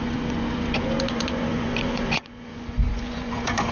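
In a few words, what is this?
bike chain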